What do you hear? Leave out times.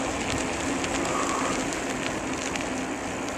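Mountain bike ridden fast along an asphalt road: a steady rushing noise of wind on the microphone and rolling tyres.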